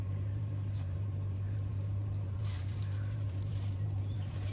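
A steady low hum, with a few faint clicks near the middle and near the end.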